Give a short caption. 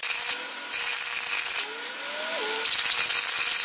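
Electric arc welder hissing and crackling as tack welds are laid on a thin sheet-metal ring.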